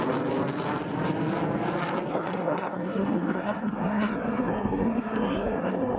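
Saab JAS 39 Gripen's single Volvo RM12 afterburning turbofan passing and flying away: loud jet noise whose high hiss fades out about half a second in, leaving a steady low rumble.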